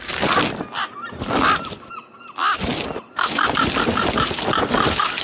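Honking, fowl-like bird calls, turning into a fast run of short repeated notes in the second half.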